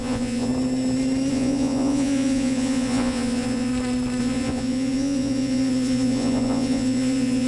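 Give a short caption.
TBS Discovery Pro quadcopter's electric motors and propellers heard from the onboard camera.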